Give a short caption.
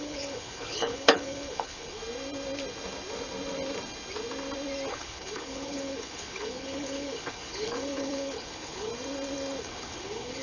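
A bird cooing faintly.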